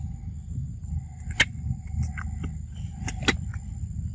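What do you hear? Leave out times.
Macaques biting and gnawing at a hard green mango.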